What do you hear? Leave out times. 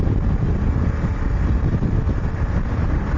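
Honda CRF250 Rally's single-cylinder engine running at road speed while riding, heard under heavy wind and road noise on the camera's microphone.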